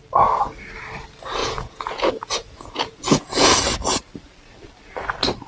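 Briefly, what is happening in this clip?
Biting into and chewing a wrap of fresh lettuce and herbs around banhchheav, a Khmer rice-flour crepe.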